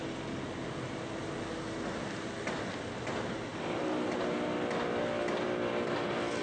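An engine running, growing louder from about three and a half seconds in and easing off near the end, with several sharp knocks scattered through it.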